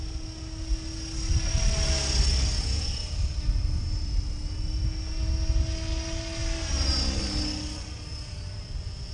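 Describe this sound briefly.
Align T-Rex 500 electric radio-controlled helicopter in flight at a distance.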